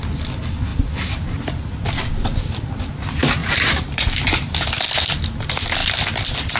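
Foil wrapper of a trading-card booster pack crinkling as it is handled and torn open by hand. The crackling rustle is faint at first and grows louder and busier over the second half.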